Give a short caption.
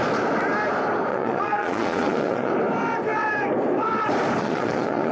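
Film battle soundtrack of infantry volley fire by ranks: repeated rifle volleys over continuous shouting of many men, a little bit noisy.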